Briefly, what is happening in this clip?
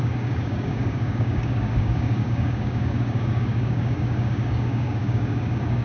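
Steady low machine hum that holds unchanged throughout.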